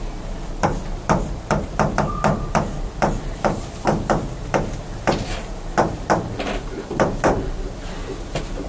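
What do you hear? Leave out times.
Stylus pen tapping and clicking on the glass of an interactive display panel while formulas are written on it.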